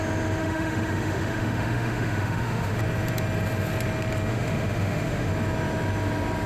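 Steady hum of running machine-shop machinery, with several constant tones over a noisy background. A few light clicks about three to four seconds in.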